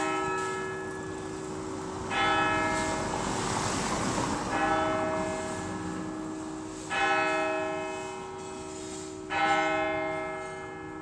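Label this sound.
church bell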